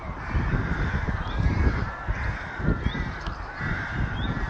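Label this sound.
crow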